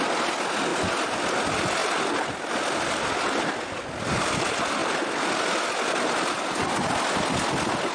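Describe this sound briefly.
Wind buffeting the microphone over the steady wash of the sea.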